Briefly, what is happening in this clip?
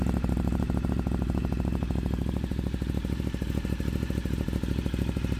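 Ducati Diavel's 1198 cc Testastretta 11° L-twin being started from cold.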